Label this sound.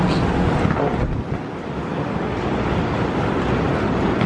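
rolling suitcase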